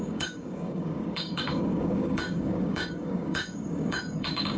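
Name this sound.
hammer on anvil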